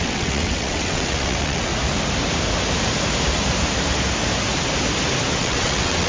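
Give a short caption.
Whitewater of the Cleddau River pouring through the Chasm's narrow carved-rock gorge: a steady, loud rush that grows a little louder over the stretch.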